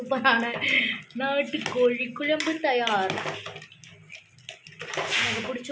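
A person talking, with a short burst of noise about five seconds in.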